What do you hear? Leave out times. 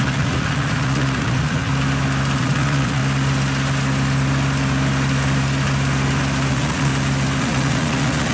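Tracked rice combine harvester's engine running steadily as it cuts rice and comes closer, growing a little louder.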